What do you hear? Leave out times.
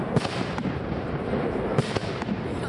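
Aerial firework shells bursting.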